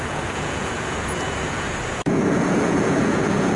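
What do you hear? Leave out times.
Steady outdoor ambient noise.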